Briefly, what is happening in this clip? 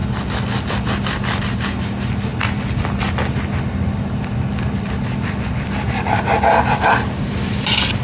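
Serrated bread knife sawing back and forth through a toasted challah sandwich: a quick run of rasping strokes on the crisp crust.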